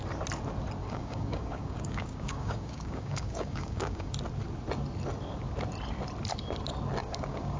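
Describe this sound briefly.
A person eating blanched blood cockles: chewing, with scattered sharp clicks and scrapes of the cockle shells and a spoon.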